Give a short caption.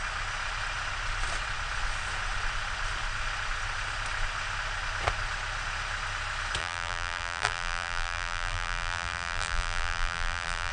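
Steady outdoor hiss with a low rumble under it, broken by a few sharp clicks and knocks from gear being handled at the back of a truck camper.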